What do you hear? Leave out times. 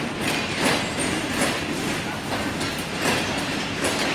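Pakistan Railways passenger coaches rolling past, their wheels clacking over the rail joints in a continuous run of irregular clicks over a steady rumble.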